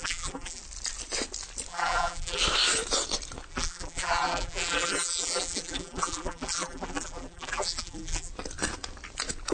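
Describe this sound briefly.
Close-miked chewing and biting of braised pork trotter, along with the meat being pulled apart by gloved hands. The sound is made of many short clicks throughout.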